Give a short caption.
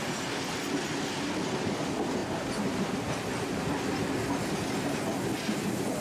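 Wooden passenger carriages of a steam-hauled train rolling past, wheels and bogies running on the rails in a steady noise.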